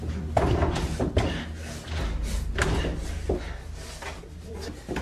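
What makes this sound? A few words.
door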